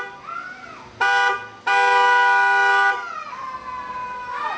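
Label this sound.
car horn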